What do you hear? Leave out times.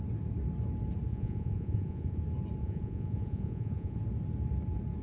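Cabin noise inside a Boeing 787-9 airliner in flight: a steady low rumble of engines and rushing air, with a faint steady hum above it.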